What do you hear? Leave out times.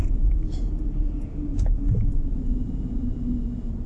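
Car driving on a winter road, heard from inside the cabin: a steady low rumble of tyres and engine, with a tone that slowly falls in pitch as the car slows. Several sharp knocks come through it at intervals.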